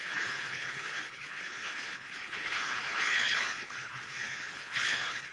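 A flock of birds calling together, a dense chorus of overlapping calls that swells and fades several times.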